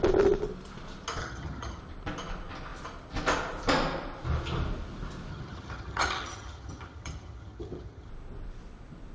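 Camera handling noise: a clatter of knocks and bumps as the camera is moved and set down, followed by a few scattered rustles and knocks, the loudest about three and a half seconds in and another a couple of seconds later.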